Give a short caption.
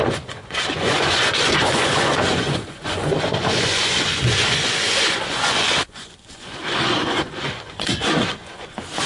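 Plastic vapor barrier sheet being unrolled and handled against a wall, rustling and crinkling unevenly.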